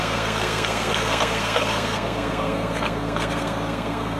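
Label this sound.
excavator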